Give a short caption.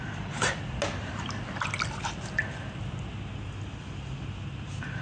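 Low steady hum of a pottery wheel spinning a wet terra cotta bowl.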